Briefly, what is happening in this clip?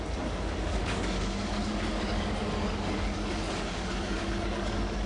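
Norfolk Southern diesel freight train rolling slowly past, its locomotives giving a steady deep rumble over the sound of the tank cars' wheels on the rails.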